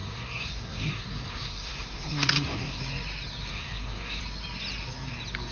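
Wild natural ambience: a steady high-pitched insect drone with a pulsing chorus beating about twice a second, and short high bird chirps. A single sharp click with a brief low hum comes about two and a half seconds in.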